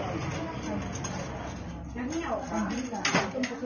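Plates and serving utensils clinking as food is dished out at a table, over people talking; a sharper clink comes near the end.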